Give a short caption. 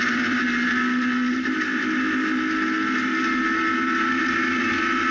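Rally car engine held at high revs on a gravel stage, heard from inside the cabin, with gravel and tyre noise underneath.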